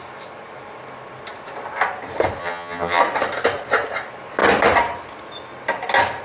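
Sharp metallic clinks and knocks of sheet-aluminium parts being handled as a flap rib is set onto the aluminium spar and a cleco is taken up in cleco pliers. They start about one and a half seconds in, and the loudest knock comes about four and a half seconds in.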